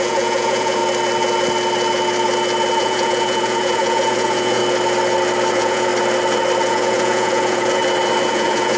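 Sherline mini lathe running with a 3/8-inch split-point drill bit cutting into the end of a metal bar: a steady whine with a few constant tones over the cutting noise. The bit went in without a starter hole and has wandered off centre, so it is shaking in the hole.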